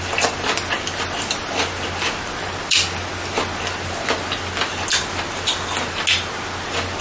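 Close-miked eating sounds: scattered soft clicks and crackles from picking meat out of a boiled king crab leg's shell by hand and eating it. The sharpest click comes about two and a half seconds in, over a steady low hum.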